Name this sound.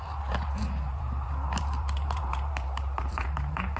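saddle tack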